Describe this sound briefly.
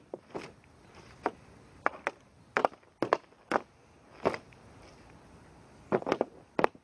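Hockey stick blade clacking on a plastic shooting pad as a puck is stickhandled and shot: sharp knocks, often in quick bursts of several taps, with single louder slaps from the shots.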